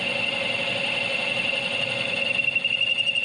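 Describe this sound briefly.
Milling machine spindle turning a boring head that is cutting out the center bore of a Subaru flywheel, a steady machining sound with a ringing high tone.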